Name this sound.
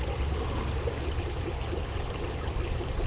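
rumble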